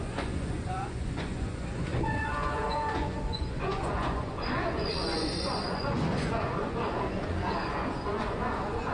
Madgaon, railway station1
India, Goa, Madgaon, Madgoa, railway station, train